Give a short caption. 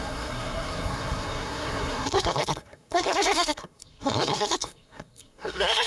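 A string of different wild animal calls, one clip after another.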